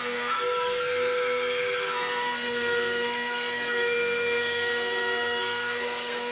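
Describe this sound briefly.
Electric jigsaw cutting a Corian solid-surface countertop.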